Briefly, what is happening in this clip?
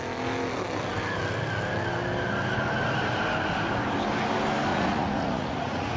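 Drag-racing muscle car engines revving hard with tire squeal; the engine note climbs.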